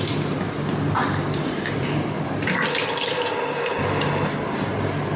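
A bathroom sink tap running faintly, with water splashing as cleansing oil is rinsed off the face.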